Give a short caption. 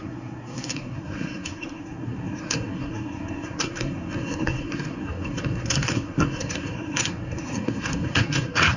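Scattered small plastic and metal clicks and light knocks from hands working on a laptop motherboard: ribbon-cable connector latches being flipped and flat cables and parts being handled.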